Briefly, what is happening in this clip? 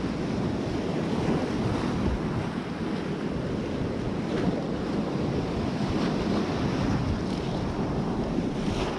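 Whitewater rapids rushing and churning around a kayak, heard close to the water as a loud, steady rush.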